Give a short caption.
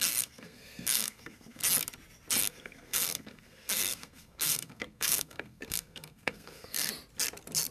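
3/8-inch drive ratchet wrench clicking in short bursts on its return strokes, backing off a thread-locked nut.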